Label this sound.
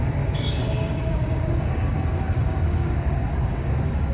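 ambience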